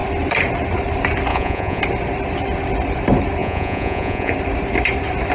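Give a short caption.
Butter and diced onion sizzling in a skillet, with a few sharp pops and spits scattered through.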